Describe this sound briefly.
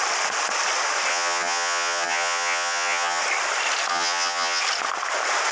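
Fast-flowing river current rushing over a shallow riffle: a steady hiss of moving water, peppered with many small splashing ticks.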